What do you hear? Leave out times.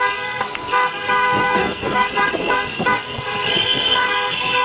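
Several car horns sounding together in long held blasts from a line of cars.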